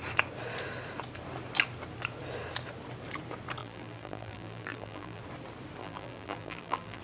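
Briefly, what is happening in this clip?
Two people biting, crunching and chewing crisp fuchka (pani puri) shells, each stuffed with a whole green chili. Many short, sharp crunches come at an uneven pace throughout.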